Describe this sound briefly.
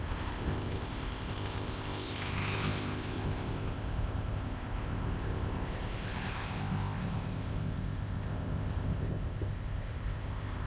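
Road traffic heard from a moving bicycle: a steady low rumble of wind and road noise.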